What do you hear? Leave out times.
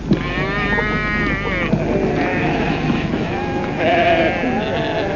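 A flock of sheep bleating, many calls overlapping one another without a break.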